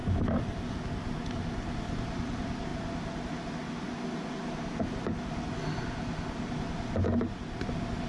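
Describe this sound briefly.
Steady background hum with a few brief taps and knocks from handling small copper wire and pliers on a tabletop.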